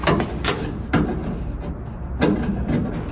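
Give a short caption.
A handful of light metallic clicks and knocks as a lock rod clip is fitted to the door latch mechanism inside a 1975 International Scout II door.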